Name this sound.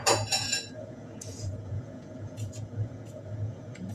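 slurping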